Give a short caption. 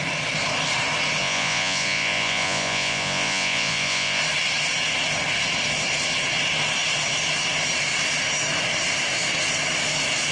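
Twin jet engines of an Airbus A320-family airliner idling at taxi power: a steady high-pitched whine over a rushing hiss that holds level throughout.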